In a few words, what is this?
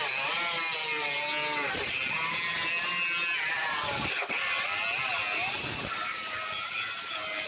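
cut-off tool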